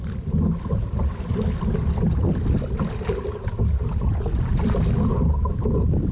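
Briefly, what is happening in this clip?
Kayak moving on a river: water rushing and splashing around the hull, with a low, uneven wind rumble on the microphone.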